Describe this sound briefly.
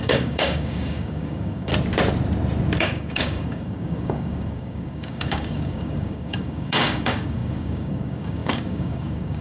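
Plastic snap-fit clips of a laptop's palmrest top case popping loose one after another as the case is pried open with a plastic opening tool.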